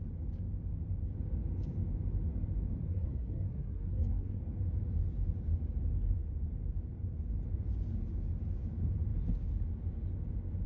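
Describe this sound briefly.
Steady low rumble of a car's engine and tyres heard from inside the cabin while driving along the road, with a faint steady hum and a few small clicks.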